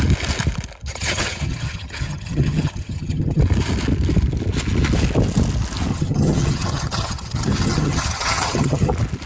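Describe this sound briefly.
Paper wrapping crinkling and rustling as it is folded and pressed by hand around a whole fish, over an uneven low rumble of wind on the microphone.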